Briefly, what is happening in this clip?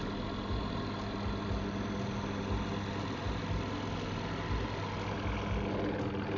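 Benchtop drill press running steadily with a constant low hum while its bit bores into a small block of wood.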